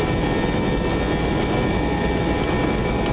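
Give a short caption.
Airbus A321-200 jet engines at take-off power during the take-off roll, heard from inside the passenger cabin: a steady loud roar with thin steady whining tones over it and the rumble of the wheels on the runway underneath.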